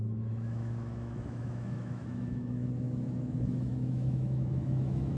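Small boat's outboard motor running steadily under way, a low even hum with a faint wash of water and wind noise behind it.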